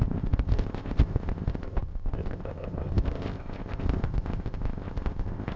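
Gusty wind buffeting the camera microphone, a heavy rumble with irregular loud gusts.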